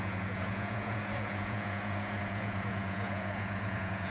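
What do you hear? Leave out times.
Volvo Bv 202 tracked carrier's engine running steadily as the vehicle wades through deep mud and water, its pitch sagging and recovering slightly.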